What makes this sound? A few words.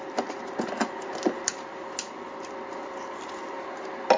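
screwdriver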